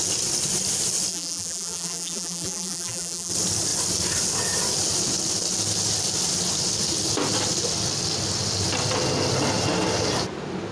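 Butter melting and sizzling in hot refined oil on a flat tawa: a steady high hiss with a few light crackles, cutting off suddenly near the end.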